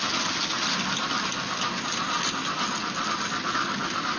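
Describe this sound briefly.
Model goods train running past on the layout's mainline, its wheels and wagons rattling over the track with a dense, fast ticking from the rail joints.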